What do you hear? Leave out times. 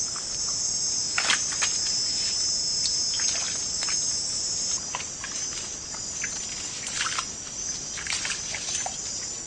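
Tropical forest insect chorus, a steady high-pitched buzzing that changes abruptly several times as the camera-trap clips cut.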